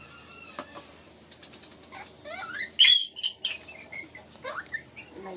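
A puppy whining and yelping in short, high-pitched cries, loudest about two and a half seconds in, while it is held and dosed with medicine.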